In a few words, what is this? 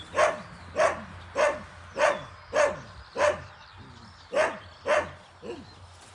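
dog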